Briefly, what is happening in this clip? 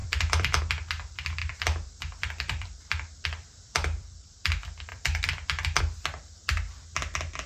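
Fast, continuous typing on the XVX K75 Pro, a fully aluminium 75% mechanical keyboard: rapid clicks of the keys, with a few short pauses.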